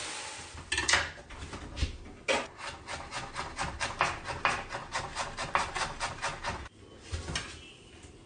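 Brief sizzle of vegetables stir-frying in a frying pan, then a chef's knife slicing a carrot into thin strips on a cutting board: a quick, even run of knife strokes, about four a second, with a few more strokes near the end.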